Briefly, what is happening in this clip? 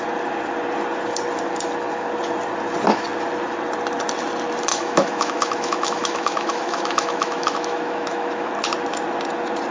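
Light clicks and taps of small screws, a screwdriver and frame parts being handled while parts are screwed loosely onto a quadcopter frame.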